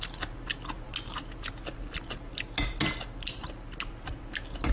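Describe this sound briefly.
Close-miked eating: wet chewing and mouth clicks, with a spoon and chopsticks clinking against china dishes, a few sharper clinks among them. A steady low electrical hum runs underneath.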